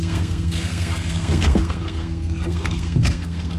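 A boat's motor running steadily at low speed, a low even hum, with a short knock about three seconds in.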